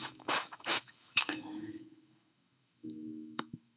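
Short fragments of a woman's voice close to a laptop's microphone, then one sharp click from the laptop about one and a half seconds in as the recording is stopped. A brief hummed 'mm' follows, and a faint click near the end.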